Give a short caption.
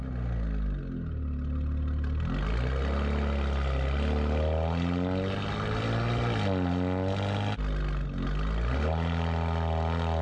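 2019 Audi RS5 Sportback's twin-turbo V6 running through catless downpipes and a mufflered exhaust, straight-piped from the turbos back.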